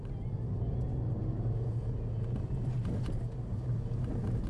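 Car engine and road noise heard from inside the cabin while driving slowly along a dirt forest track: a steady low drone, with a few sharp knocks and rattles, the loudest about three seconds in.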